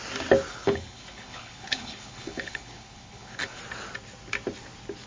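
Scattered light plastic clicks and handling rustle as a nylon zip tie is wrapped around a Kirby vacuum's corrugated fill tube and threaded into its lock.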